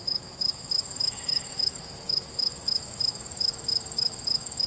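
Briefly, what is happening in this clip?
Singing insects chirping steadily.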